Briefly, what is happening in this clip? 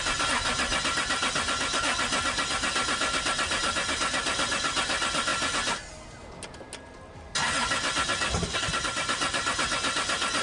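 The starter cranks the built 2JZ-swapped Lexus SC400's engine in a long, steady, pulsing turn-over without it catching.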